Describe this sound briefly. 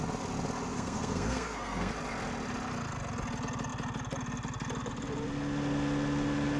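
Vespa 50 Special scooter's small two-stroke single-cylinder engine running at a steady pitch under way.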